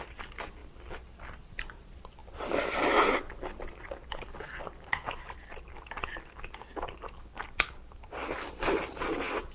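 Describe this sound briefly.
Close-miked eating of spicy stir-fried glass noodles with beef brisket: steady wet chewing and biting with many small mouth clicks.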